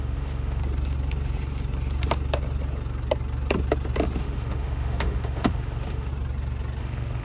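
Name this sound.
diesel engine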